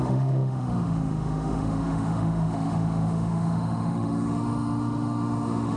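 Small motor of a bumper boat running steadily, its pitch dipping briefly and recovering about half a second in.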